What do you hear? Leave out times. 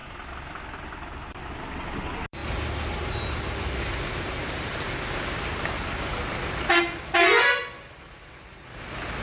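Road traffic on a wet, puddled street, with a steady rumble of passing vehicles.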